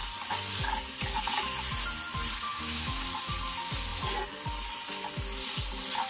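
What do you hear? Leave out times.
Chicken tenderloin strips and garlic sizzling in a hot stainless steel frying pan, stirred with a wooden spatula that scrapes against the pan.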